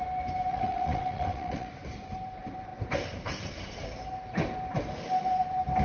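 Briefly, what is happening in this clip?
Iyotetsu 5000-series low-floor tram running round a tight curve and passing close, its wheels squealing in steady tones over a rumble, with clicks from the rail joints. The squeal is loudest as it passes.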